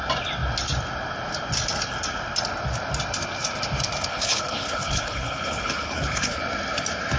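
Metal tongs clicking and scraping irregularly against the inside of an aluminium stock pot and the king crab shells as the steamed legs are gripped and lifted out, over the steady hiss of a propane burner.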